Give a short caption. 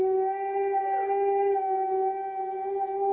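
Husky-type dog howling.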